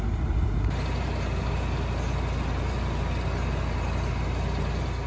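John Deere tractor engine running steadily under way, heard from the operator's seat behind the hood and upright exhaust stack. The sound shifts slightly about half a second in and fades out near the end.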